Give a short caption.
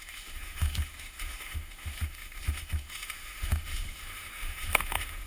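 Downhill mountain bike descending a dirt trail.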